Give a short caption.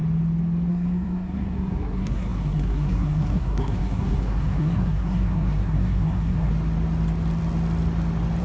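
1975 Pontiac Trans Am's V8 engine heard from inside the cabin, driving under power.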